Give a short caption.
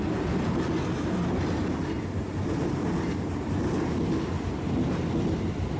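JR East E001 series 'Train Suite Shiki-shima' passing close by through a station without stopping: loud, steady wheel-on-rail noise as its long train of cars runs past.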